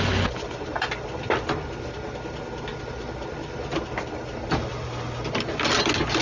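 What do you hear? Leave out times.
Shoe-repair stitching machine running at a fast, even stitch rate with a steady hum.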